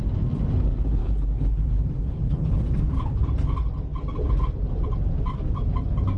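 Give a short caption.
2004 Subaru Impreza WRX STI's turbocharged flat-four engine heard from inside the cabin, revving up and falling back repeatedly as the car is driven hard on a dirt rallycross course, with tyre noise and clatters of stones and dirt striking the underbody.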